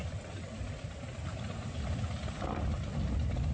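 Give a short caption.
Many cruiser and touring motorcycles running together in a deep, low rumble. The sound swells and dips as riders rev their engines.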